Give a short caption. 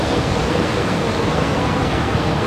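Small waterfall cascading over rocks into a river: a steady rush of splashing water.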